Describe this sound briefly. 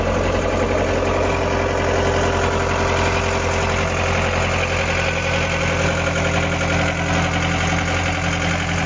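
John Deere 317 skid steer's diesel engine running steadily, heard close up at the engine bay.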